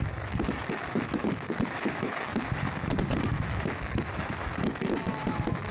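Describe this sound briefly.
Fireworks going off in a rapid barrage.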